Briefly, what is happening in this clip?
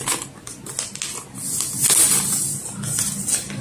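Smartphone retail box and its plastic packaging being handled.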